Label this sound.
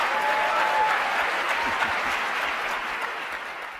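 applause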